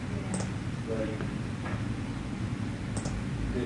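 Two faint clicks of a laptop's pointing device, about two and a half seconds apart, over near silence.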